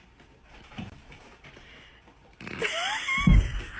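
Mostly quiet, then short rising cries and a heavy thump about three and a half seconds in.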